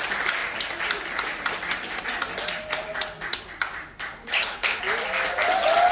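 Audience applauding, the claps thinning out around the middle. Near the end a raised voice calls out, rising in pitch.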